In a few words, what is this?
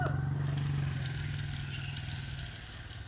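motorcycle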